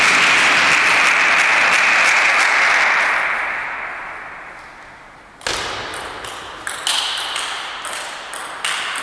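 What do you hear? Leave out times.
A loud steady rushing noise that fades away.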